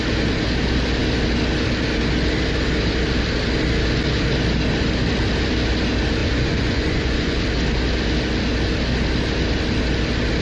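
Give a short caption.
A steady rushing noise with a constant low hum and a few faint steady tones, unchanging throughout. It is presented as the real atmospheric sound of Venus picked up by the Venera 14 lander's microphone.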